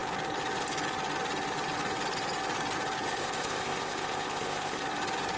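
Film projector running: a steady mechanical whir with a constant hum tone and a fast even flutter. No sound of the game itself.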